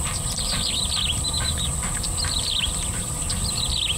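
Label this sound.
bird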